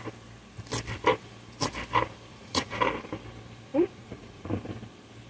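Small kitchen knife chopping green onion on a wooden cutting board: a run of short sharp taps, roughly two a second, that stops about five seconds in.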